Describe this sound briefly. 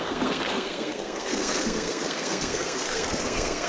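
Shallow stream water rushing steadily over a rocky riffle.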